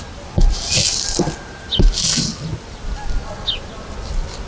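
Plastic cling film crinkling and rustling as hands roll a film-wrapped meat log against a table, with two dull thumps, about half a second and two seconds in.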